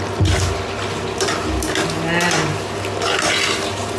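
Metal spoon stirring a thick pork stew in a metal pot, scraping and knocking against the pot's sides and bottom in about half a dozen strokes, over a steady low hum.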